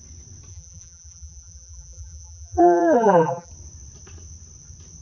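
Crickets chirring steadily. About two and a half seconds in comes one loud, drawn-out hoot that slides down in pitch for about a second.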